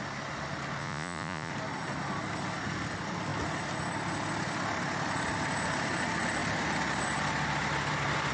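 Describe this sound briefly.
Fire engine driving slowly past.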